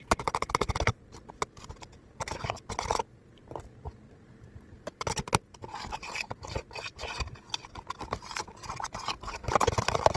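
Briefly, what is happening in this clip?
Spatula scraping and stirring thick sandwich spread in a plastic tub: scattered short scrapes and clicks.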